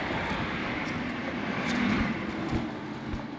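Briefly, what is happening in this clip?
A vehicle passing by in the background.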